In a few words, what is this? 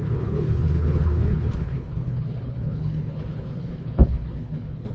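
rumble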